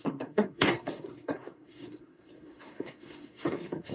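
A few scattered light knocks and bumps as a drywall sheet is held and shifted against wooden wall studs.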